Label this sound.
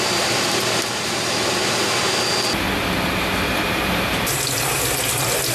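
tap water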